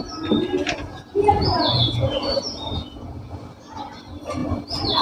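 Birds chirping faintly in the background: scattered short, high chirps, a few at a time.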